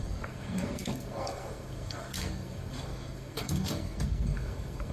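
A serving utensil clicking lightly against a dish as pieces of garlic are spooned onto the plates: about four sharp clicks in the second half, two of them close together, over a faint low hum.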